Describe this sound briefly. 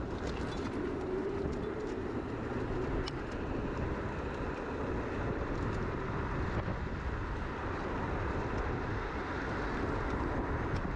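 Steady wind rushing over a body-worn action camera's microphone while riding an Onyx RCR electric bike at speed, mixed with the rumble of its tyres on the path.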